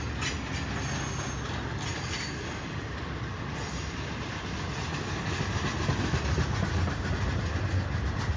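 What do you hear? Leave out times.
Intermodal freight train cars, trailers on flatcars and containers, rolling past close by.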